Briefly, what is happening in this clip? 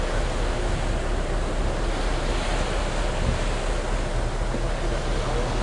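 Sea water rushing and churning along a large ferry's hull, mixed with wind buffeting the microphone, over a steady low hum.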